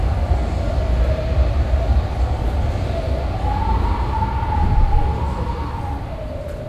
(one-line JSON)
{"title": "völklingen, völklinger hütte, ferrodrom", "description": "ehemaliges Eisenverhüttungswerk, nun weltkulturerbe, hier klänge der elemente nachgebildet im science center ferrodrom\nsoundmap d: social ambiences/ listen to the people - in & outdoor nearfield recordings", "latitude": "49.25", "longitude": "6.84", "altitude": "201", "timezone": "GMT+1"}